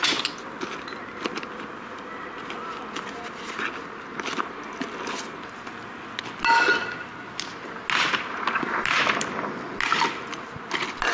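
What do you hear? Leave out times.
Sledgehammer striking flat stone slabs to break them into rubble.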